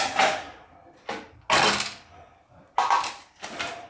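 Objects being handled and set down: a series of about six short clattering knocks, the loudest a little under two seconds in.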